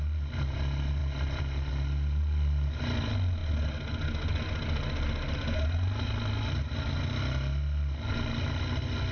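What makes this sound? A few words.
dirt bike engine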